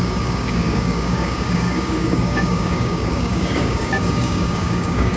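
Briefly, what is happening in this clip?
Steady low hum of a convenience store's background noise, with a faint steady tone above it and a few faint short blips.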